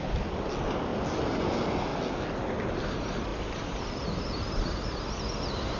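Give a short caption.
Wind on the microphone over the wash of surf.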